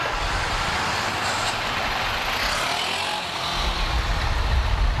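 Bajaj Dominar 400's single-cylinder engine running at low speed in traffic, under a steady rush of road and wind noise on the rider's microphone. The low rumble grows stronger about three and a half seconds in.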